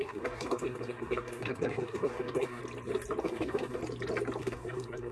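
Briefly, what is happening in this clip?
Small submersible fountain pump running in a bucket of vinegar, with a steady hum, while the return hose sputters and gurgles vinegar back into the bucket as air is purged from the tankless water heater's lines.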